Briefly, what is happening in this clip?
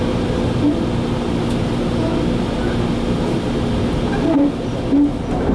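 Commuter train in motion heard from inside the passenger coach.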